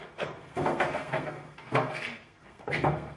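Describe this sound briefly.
Plastic grille and its small retaining clips being worked by hand on the underside of a MINI R53 bonnet.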